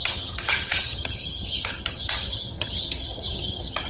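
Children clapping single sharp claps one after another at an uneven pace, about ten in a few seconds, imitating the firecracker bangs of a mascletà.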